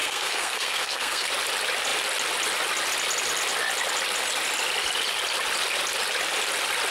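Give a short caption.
Steady running water, like a stream.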